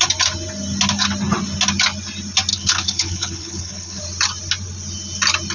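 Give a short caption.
Ratchet wrench clicking in short, irregular runs as the alternator mounting bolts are turned, over a steady low hum.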